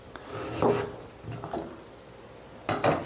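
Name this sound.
knife chopping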